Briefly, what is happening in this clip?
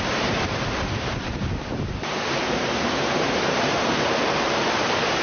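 Sea surf washing in among shore rocks, with wind buffeting the microphone.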